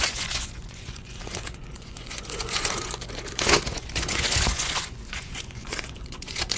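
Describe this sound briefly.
Foil wrappers of 2017-18 Donruss basketball card packs being torn open and crinkled by hand, in repeated irregular bursts of rustling.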